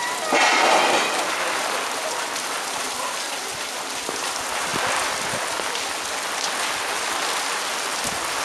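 Steady rain falling on hard surfaces, with a few scattered drips. About half a second in, a short louder sound starts sharply and fades away within a second.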